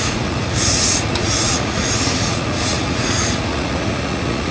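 Industrial steam iron with an overhead hose pressing suit trousers: two bursts of steam hiss, each about a second long, with the iron rubbing over the cloth. A steady low hum runs underneath.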